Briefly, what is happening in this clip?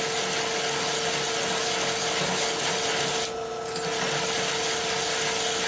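Drill press running a hole saw through steel plate: a steady motor hum under the rasping, grinding cut of the saw teeth, with chips being thrown out of the kerf.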